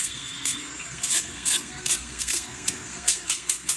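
Wire-mesh strainer basket clinking and scraping against a metal cooking pot as boiled anchovies are scooped out of broth: irregular sharp clicks that come faster near the end, over a steady low rumble.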